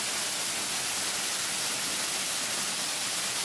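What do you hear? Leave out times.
Steady rushing of a waterfall pouring down a rock face.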